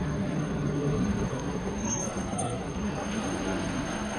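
Road traffic: truck and car engines running in the street, a steady hum with a brief high squeal about two seconds in.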